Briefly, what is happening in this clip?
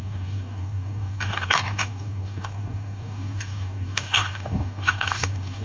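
Scattered light clicks, taps and brief scrapes from a clear plastic candy mould being handled as chocolate mushroom sweets are prised out of it and dropped into a ceramic bowl, over a steady low hum.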